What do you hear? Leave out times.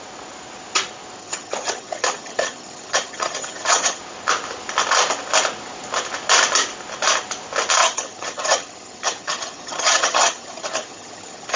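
Rubik's cube being turned fast by hand.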